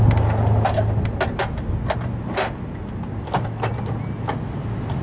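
Irregular sharp clicks and knocks, about a dozen, over a steady low hum.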